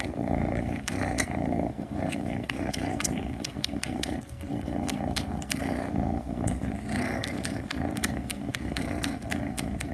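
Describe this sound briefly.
Three-month-old ragdoll kitten purring steadily while it kneads and suckles on a blanket, with many small, quick sucking clicks over the purr.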